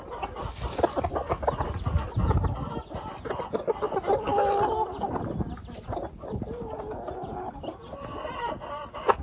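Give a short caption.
A flock of chickens clucking and calling while they forage. It is a continuous stream of short, overlapping clucks.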